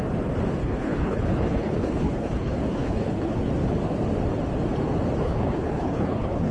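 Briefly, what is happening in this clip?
Steady rushing noise of wind on the microphone and surf breaking along the shore, heaviest in the low end and unbroken throughout.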